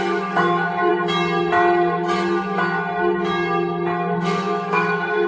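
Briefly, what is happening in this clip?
Two bronze church bells cast by the Magni foundry, tuned to F3 and G3, rung in a doppio.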